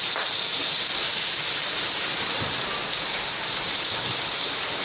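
Bone-in pork chop sizzling in a hot pan as it sears at high heat to brown the surface, a steady high hiss. A single light click about half a second in.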